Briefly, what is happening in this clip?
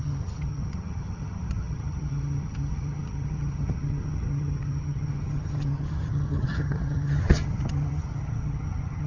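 Cardboard boxes and trash shifting and knocking as someone climbs around inside a roll-off dumpster.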